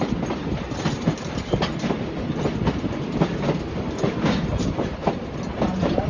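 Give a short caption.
A passenger coach of a steam-hauled train running along the track.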